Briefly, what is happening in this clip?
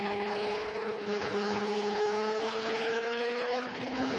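The 3-litre Ford-Cosworth DFV V8 of a 1975 March 751 Formula 1 car running hard on track. Its revs repeatedly climb and fall back as it changes gear, with a steadier stretch between.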